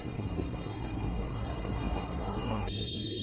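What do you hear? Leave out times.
Jet engines of a Tu-22M3 bomber running on the ground: a loud low rumble under a steady high turbine whine.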